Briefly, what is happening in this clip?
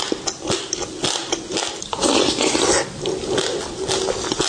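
Close-miked chewing and crunching of passion fruit seeds: a dense, fast crackle of small crunches throughout.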